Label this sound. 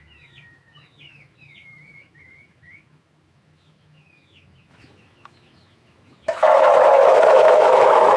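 pouring water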